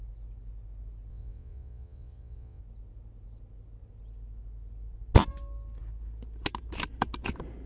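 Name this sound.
air rifle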